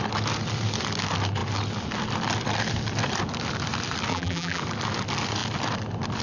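Plastic bag of mixed vinyl cement patching compound crinkling as hands squeeze and work it: an irregular run of crackles.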